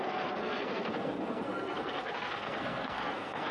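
Helicopter running with a rapid, rattling rotor chop as it goes out of control with its tail caught in the lifting cable. The noise grows louder and harsher near the end.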